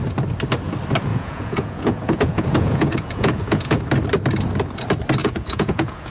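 Socket ratchet clicking in quick, irregular runs as 8mm bolts are loosened.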